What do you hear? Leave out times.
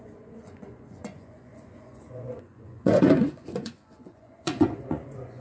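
Metal cooking pot and lid being handled.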